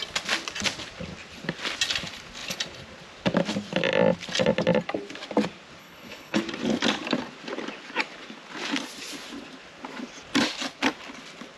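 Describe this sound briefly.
A metal-framed folding table being unfolded and set up: irregular rustling, clicks and clanks of the folding legs and top.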